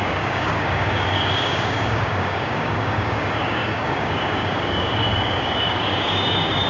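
Steady background noise without speech: an even hiss with a low hum underneath.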